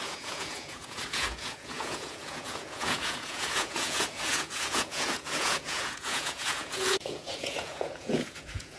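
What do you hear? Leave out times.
A plastic bag crinkling and rustling as it is wrapped around a wet potato and rubbed between the hands, with a few low thumps of handling against the floor.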